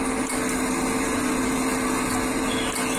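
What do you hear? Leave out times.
Steady electrical hum and fan whir of a 144 MHz VHF power amplifier and its built-in power supply while it transmits around 400 watts.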